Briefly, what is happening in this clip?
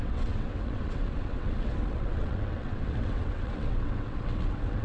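Cabin running noise of a JR Shikoku KiHa 54 diesel railcar at about 65 km/h: a steady low rumble from its twin Niigata DMF13HS diesel engines, wheels and rails, with occasional faint clicks.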